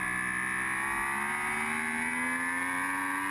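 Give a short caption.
Sport motorcycle engine at racing revs, heard from the bike with wind rushing past.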